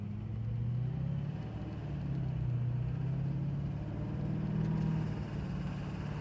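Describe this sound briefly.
Duramax LMM 6.6 L V8 turbodiesel in a pickup running under way, its engine note rising and falling a few times as the truck pulls and changes gear, with road noise underneath.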